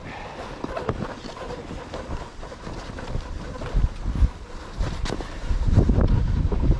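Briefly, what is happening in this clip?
Cross-country skis sliding over snow.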